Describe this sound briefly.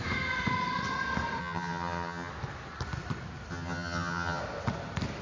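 Basketball bouncing on a hard court during play.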